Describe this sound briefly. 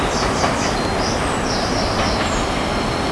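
Steady distant rumble of a diesel locomotive and empty ballast wagons moving away, with birds chirping several times over it.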